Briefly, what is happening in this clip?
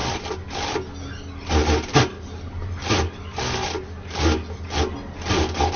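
Industrial sewing machine running as it stitches along the folded edge of thin blouse fabric, with the cloth rustling and rubbing in short repeated bursts as it is guided under the presser foot.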